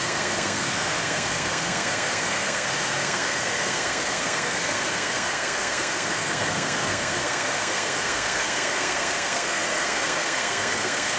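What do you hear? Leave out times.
Heavy rain falling steadily on leafy trees, an even hiss.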